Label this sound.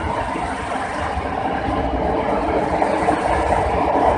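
light rail train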